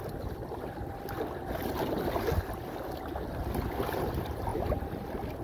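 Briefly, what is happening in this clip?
Wind buffeting the microphone over the splash and slap of choppy water against a moving kayak's hull.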